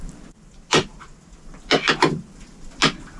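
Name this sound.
spoon and bowl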